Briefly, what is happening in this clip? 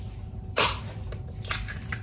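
Hands-on kitchen baking sounds while making banana cake batter.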